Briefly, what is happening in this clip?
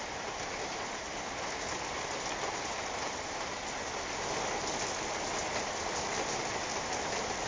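Heavy thunderstorm rain from a squall line falling steadily, heard from indoors beside a window.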